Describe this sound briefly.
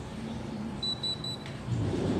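Bear bread dough maker's kneading motor whining up to speed, running steadily.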